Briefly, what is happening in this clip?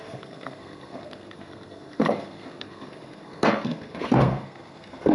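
Cardboard box of a rifle scope being opened and handled on a wooden desk: a handful of sharp knocks and taps.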